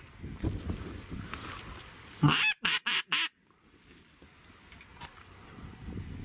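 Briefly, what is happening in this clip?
Teal call (a hand-blown duck call) blown close by in short, sharp quacking notes.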